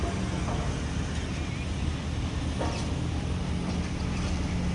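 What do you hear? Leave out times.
Heavy dump truck's diesel engine running steadily with a low rumble.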